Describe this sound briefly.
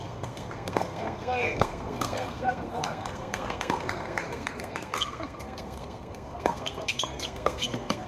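Many people talking at once across the pickleball courts, with sharp pocks of paddles striking plastic pickleballs scattered throughout.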